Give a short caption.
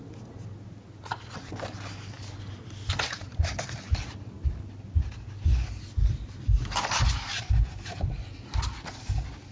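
A large hardcover book being handled.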